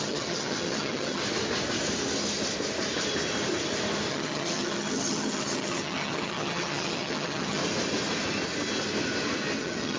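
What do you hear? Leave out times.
Freight cars of a passing train, including centerbeam lumber flatcars and tank cars, rolling by at close range. Steel wheels rumble steadily on the rail, with a clickety-clack over the rail joints and a faint high wheel squeal throughout.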